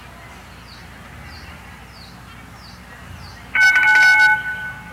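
Show-jumping start bell ringing for about a second, a little under four seconds in, with a fast metallic strike and a ring that then dies away: the signal for the rider to begin the jump-off round. Before it there is only faint outdoor arena background.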